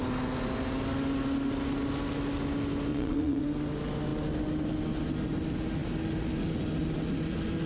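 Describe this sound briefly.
Racing kart engine at speed on track.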